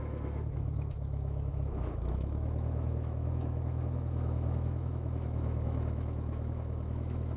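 Case 310 crawler bulldozer's engine running steadily as the dozer moves over the dirt, its note shifting briefly about a half to two seconds in, then steady again.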